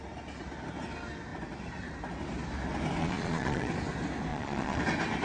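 Freight cars rolling past, their steel wheels clattering on the rails and growing louder toward the end.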